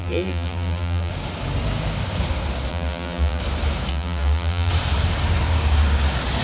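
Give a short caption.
Double-decker bus engine running with a deep, steady rumble, growing louder as the bus moves off and drives close past.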